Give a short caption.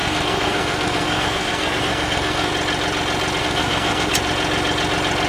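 John Deere utility tractor's diesel engine idling steadily.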